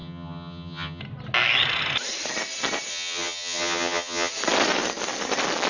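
Angle grinder with a cutting disc cutting into the steel rim of an old car wheel, starting about one and a half seconds in and running loud and steady with a harsh, high-pitched hiss.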